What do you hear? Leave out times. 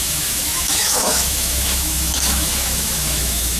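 Metal spatula stirring and scraping chopped amaranth greens (siru keerai) frying in an aluminium kadai, with a steady sizzle under short clinks of the spatula against the pan.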